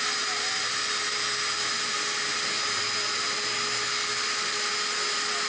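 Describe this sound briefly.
Steady whir of a small electric fan motor in a corded, powered carpet seam-cooling weight, with a constant high whine over a lower hum, as it cools the hot-melt seam tape.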